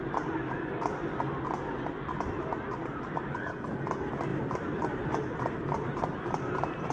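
Horse hooves clip-clopping on a street, about three steps a second, over a background murmur of voices; the sound cuts off suddenly near the end.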